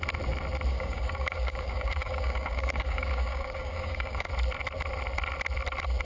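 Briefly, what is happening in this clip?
Wind buffeting the microphone of a camera mounted on a moving bicycle, heard as a steady rushing noise with a heavy low rumble.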